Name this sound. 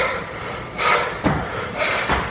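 breathing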